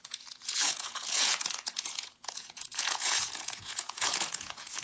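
Foil wrapper of a Bowman Draft trading-card pack being torn open and crinkled in repeated bursts as the cards are pulled out of it.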